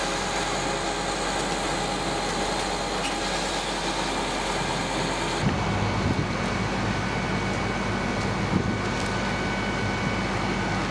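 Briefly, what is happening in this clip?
Truck engine running steadily with a constant hum.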